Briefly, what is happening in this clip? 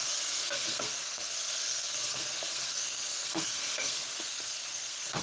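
Shredded cabbage and grated carrots sizzling in a metal pot while a cooking spoon stirs them, knocking and scraping against the pot.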